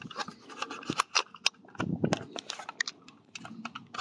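A rapid, irregular run of clicks and rustles close to the microphone, with no steady tone or rhythm.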